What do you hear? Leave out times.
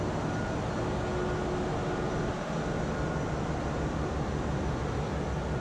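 Steady din of a large ship's engine room with its machinery running: an even low rumble with a few faint steady hums above it.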